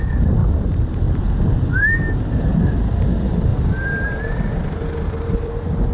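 Wind rushing over the microphone and rumbling road noise from a moving Xiaomi M365 electric scooter. Three short whistle-like tones that glide upward come a couple of seconds apart.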